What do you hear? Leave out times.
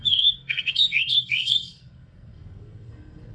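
Orange-headed thrush singing.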